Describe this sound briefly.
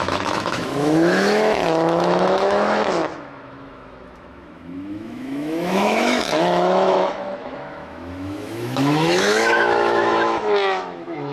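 Audi RS6 Avant's twin-turbo V8 revved.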